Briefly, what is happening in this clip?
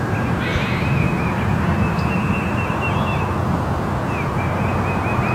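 Spring forest birdsong: a songbird repeating short, rapid trills over and over.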